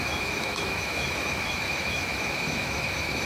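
Night insects chirring: one steady high-pitched drone with a second insect pulsing evenly above it, and a single sharp click about half a second in.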